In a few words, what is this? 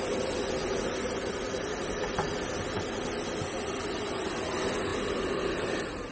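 hair dryer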